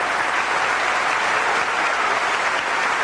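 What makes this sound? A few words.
applause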